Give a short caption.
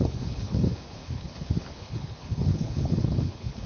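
Wind buffeting the microphone in irregular gusts, a low rumble that rises and falls.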